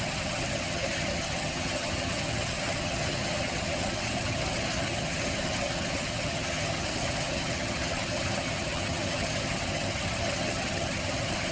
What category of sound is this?
Soundscapes > Urban